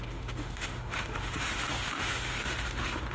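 Bubble wrap and plastic packaging crinkling and rustling as it is handled, with scattered short crackles.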